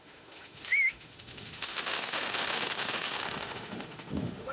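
Rooster ring-necked pheasant flushing from brush, its wings beating in a rapid whirr for about two seconds. Shortly before, about a second in, there is a short high-pitched chirp.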